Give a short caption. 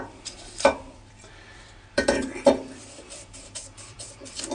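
A Rotax Max 125cc aluminium crankcase half and small metal parts handled on a stone workbench: scattered clinks and knocks of metal on metal and stone, with rubbing between.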